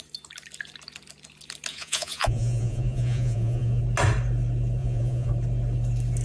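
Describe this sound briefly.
A fork clinks against a ceramic bowl as raw eggs and chopped vegetables are stirred together, in quick irregular taps.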